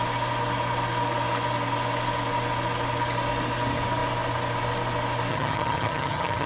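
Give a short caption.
Saltwater aquarium sump running.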